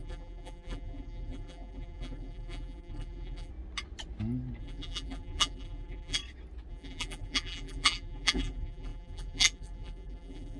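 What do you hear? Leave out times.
Metal spoon clinking and scraping against a glass food container in sharp ticks, over a steady low hum.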